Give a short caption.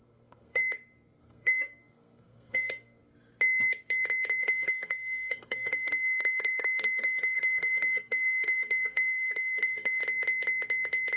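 Midland 74-200 weather radio giving single-pitched key beeps as its buttons are pressed to set the alarm time. A few separate beeps come first.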